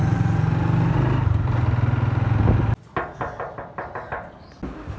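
A small Honda motorcycle engine runs steadily, then cuts off abruptly about three seconds in. A quick run of knuckle knocks on a ribbed metal door follows.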